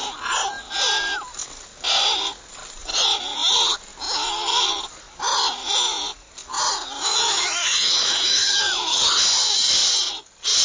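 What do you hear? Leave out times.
Greater coucal nestlings giving harsh, rasping begging calls in short repeated bouts.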